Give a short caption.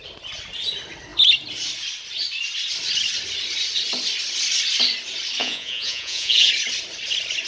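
A group of budgerigars chattering and chirping without pause, many calls overlapping.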